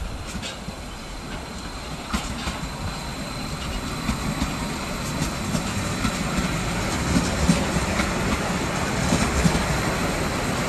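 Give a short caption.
Deutsche Bahn ICE high-speed train rolling in along the platform.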